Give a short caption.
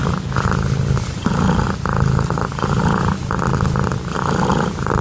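Domestic cat purring steadily while being stroked on the head.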